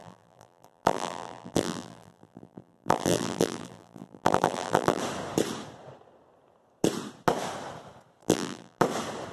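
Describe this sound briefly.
Consumer fireworks going off in quick succession.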